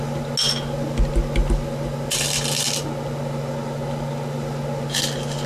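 Go stones clicking as captured white stones are picked off the board and dropped into a bowl lid. A sharp click comes about half a second in, then a few light taps, then a rattle of several stones landing together around two and a half seconds in, and one more click near the end.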